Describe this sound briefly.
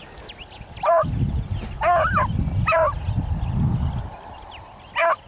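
Beagle hounds baying in short, separate yelping calls, about seven of them.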